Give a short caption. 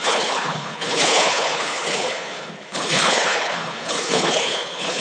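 Hardball doubles squash rally.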